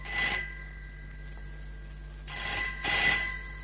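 Desk telephone bell ringing twice, each ring lasting a second or two: an incoming call, answered just afterwards.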